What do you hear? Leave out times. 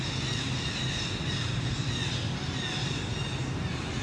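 Forest ambience.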